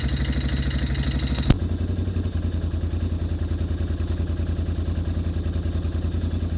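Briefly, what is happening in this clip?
Can-Am Outlander ATV engine idling just after starting.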